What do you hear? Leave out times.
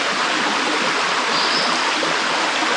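Steady rush of a flowing stream.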